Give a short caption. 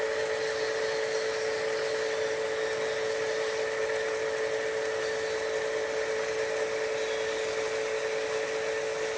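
A steady machine hum: two close, unchanging pitches over a soft hiss.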